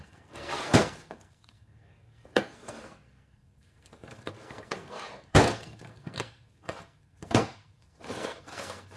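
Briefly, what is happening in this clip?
Transfer case internals being taken apart by hand.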